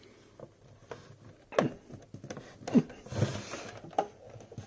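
Handling noise as a power-cord plug is worked into the AC socket on the back of a plastic portable radio: scattered small clicks, knocks and scrapes, with a few short falling squeaks.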